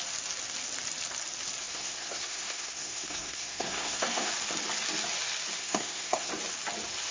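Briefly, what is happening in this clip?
Pork steaks frying in oil in a pan, a steady sizzle.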